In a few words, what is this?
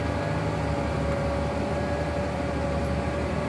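truck engine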